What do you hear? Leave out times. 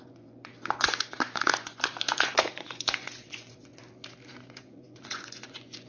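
Foil and plastic of a Kinder Joy egg crinkling and tearing as the sealed lid and plastic capsule are handled and opened, in irregular bursts with sharp clicks between.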